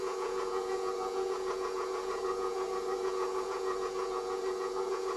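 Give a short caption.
KitchenAid bowl-lift stand mixer running on its lowest speed, its motor and gears driving the spiralizer attachment through a zucchini; a steady hum.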